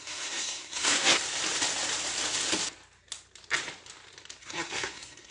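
Zip-top plastic freezer bag packed with ice crinkling and rustling as it is handled, going quieter for a moment about halfway through before more rustling near the end.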